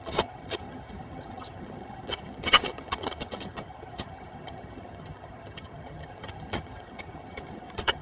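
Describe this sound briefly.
Irregular light clicks and clinks of sheet-metal cabinet panels being handled and fitted, over a faint steady tone.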